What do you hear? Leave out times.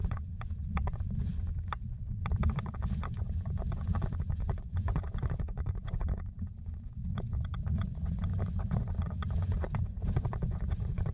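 A vehicle driving fast over a rough, rocky dirt road, heard from inside the cabin. A steady low rumble runs under constant rattles and knocks as it jolts over the bumps.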